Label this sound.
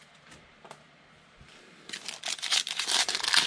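card pack wrapper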